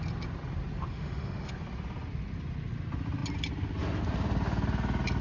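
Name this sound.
traffic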